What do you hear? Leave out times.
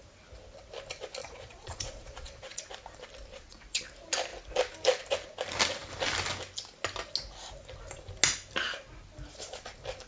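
Mukbang eating sounds: a spoon and fork clinking and scraping on a plate, with chewing and the crunch of a fried cracker being bitten, in sharp irregular clicks and crackles.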